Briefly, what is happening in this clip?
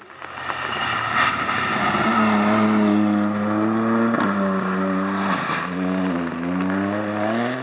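Rally car engines at full throttle on a gravel stage, revving hard and changing up through the gears, the pitch climbing and dropping again and again.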